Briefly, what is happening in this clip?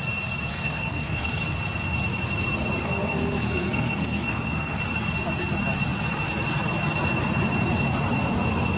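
Steady, high-pitched drone of cicadas, holding one unchanging shrill pitch, over a low rumbling noise.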